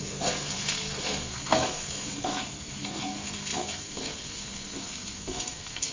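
Fried rice sizzling in a metal wok as it is stir-fried. A metal spatula scrapes and clinks against the wok about once a second, each stroke giving a short metallic ring.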